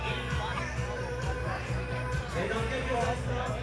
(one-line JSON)
{"title": "Place des Arts, Montreal, Lhomme canon", "date": "2010-07-18 20:30:00", "description": "World Listening Day.\nFestival Juste Pour Rire", "latitude": "45.51", "longitude": "-73.57", "altitude": "30", "timezone": "America/Montreal"}